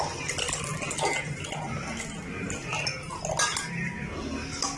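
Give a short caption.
Hot herbal tea poured through a steel mesh strainer into small glass cups.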